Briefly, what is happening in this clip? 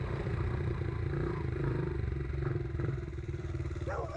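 Dirt bike engine running under way, revving up and easing off as it is ridden over rough ground.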